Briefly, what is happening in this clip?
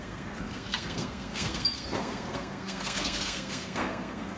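Automatic clay brick packaging machine running.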